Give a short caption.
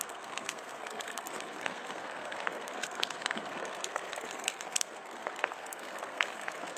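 Floating brash ice crackling and fizzing all around as trapped air bubbles escape from the melting glacier ice, a dense continuous patter of tiny pops.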